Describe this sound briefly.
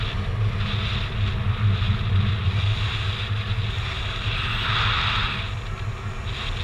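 Wind rushing over the microphone of a camera carried by a paraglider pilot in flight, a steady noisy buffeting.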